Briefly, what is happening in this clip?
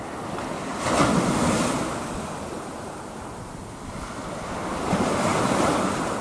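Ocean surf breaking and washing in.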